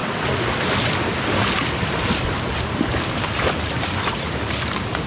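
Steady rush of a rocky mountain river and its waterfalls, with a few short, sharp ticks scattered through.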